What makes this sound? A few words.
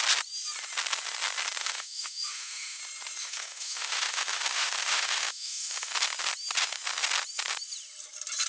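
power tool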